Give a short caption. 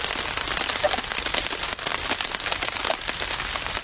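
Steady rain falling, with countless individual drops striking close by.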